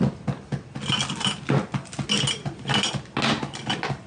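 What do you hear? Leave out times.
An irregular run of light clicks and clinks, small hard objects knocking together as they are handled.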